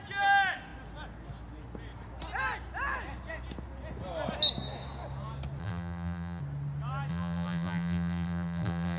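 Referee's whistle, one short blast about halfway through, stopping play for a player who has gone down. Before it come loud shouts from players on the pitch.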